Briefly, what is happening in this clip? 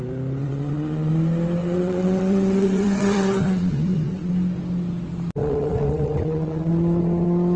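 Benelli TNT 600i inline-four with an aftermarket IXIL exhaust.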